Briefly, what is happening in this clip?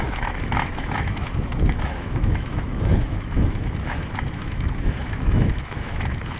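Mountain bike riding fast over a dirt trail, heard through a handlebar-mounted camera's microphone: a continuous rumble of tyres and bike rattling over rough ground, with wind buffeting the microphone and irregular jolts from bumps.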